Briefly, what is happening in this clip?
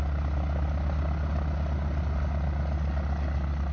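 North American T-6 Texan's Pratt & Whitney R-1340 nine-cylinder radial engine running at taxi power with its propeller turning, a loud, deep, steady drone.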